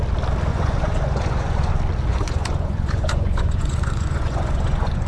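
Boat engine idling steadily, a low even hum, with a few light clicks about halfway through.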